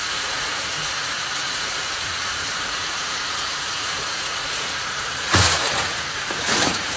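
Fish fillets shallow-frying in oil in a frying pan, a steady sizzle. Two brief louder noises rise over it about five and a half and six and a half seconds in.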